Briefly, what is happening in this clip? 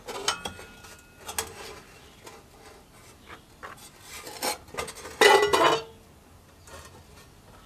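Metal clinks, clicks and clatter as the sheet-metal recoil starter and blower housing of a 5 hp Briggs & Stratton engine are handled and taken off with hand tools.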